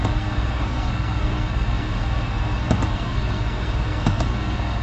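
Computer mouse button clicking: three quick double clicks spaced a second or more apart, over a faint steady hum.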